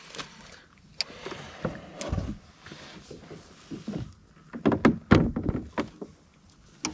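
Irregular knocks and clatter of a fishing rod and gear against a kayak's hull as a hooked fish is played and brought alongside, with a burst of loud knocks about five seconds in and more near the end.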